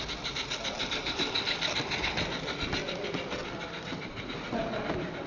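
Live steam model locomotive running on the track with a fast, even beat of several strokes a second.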